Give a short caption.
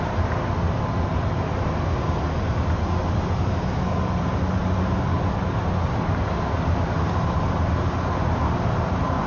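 Steady low engine rumble with a faint high whine, holding an even level throughout.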